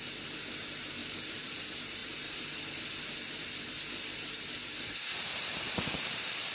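Stovetop pressure cooker whistling: steam jets from the weight valve in a continuous loud hiss. This is the whistle that is counted to time the cooking, here the last of two.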